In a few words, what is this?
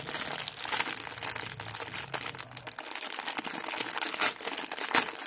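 plastic wrapper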